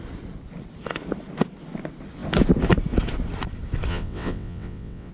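Close handling of a landed silver (coho) salmon held down on wet sand while the fly is worked out of its jaw: an irregular run of clicks, slaps and rustles from hands, fish and jacket, busiest about two and a half to three seconds in.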